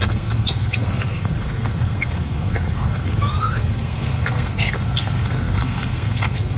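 Outdoor ambience with a steady high-pitched whine and a low rumble, scattered light clicks, and a brief faint rising squeak from a baby monkey a little past the middle.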